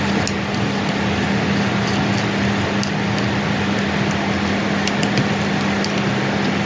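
Light, irregular metal clicks and ticks of a T-handle Allen key turning cap screws into a kart starter's Bendix (starter reduction gear) housing, over a steady background hum.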